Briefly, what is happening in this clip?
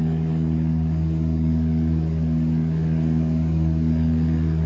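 Dash 8-100 twin turboprops heard from inside the cabin during climb-out after takeoff: a loud, steady propeller drone with a slow, regular pulsing beat.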